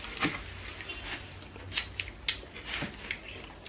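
Eating sounds: metal forks clicking and scraping through whipped cream and donut in a cardboard box, with soft mouth sounds, a few sharp clicks standing out.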